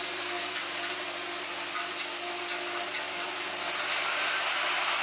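A washer assembly machine for long machine screws runs with a steady hiss and low hum, with scattered light metallic clicks of parts. The noise gets a little brighter about four seconds in.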